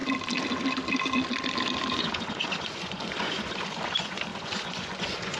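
Water trickling and dripping at a center pivot sprinkler drop hose while its plastic nozzle is fitted back on, with small plastic ticks and one sharp click about four seconds in.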